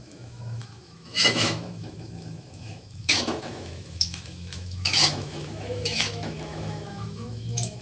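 A metal spatula scrapes and knocks against a wok while an egg-and-cabbage omelette fries, in several separate strokes. The loudest come about one and three seconds in.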